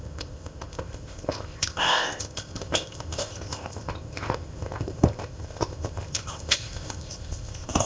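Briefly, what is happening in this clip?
Eating sounds of baso aci tapioca meatballs and crispy basreng: chewing, biting and crunching with many small clicks and crackles.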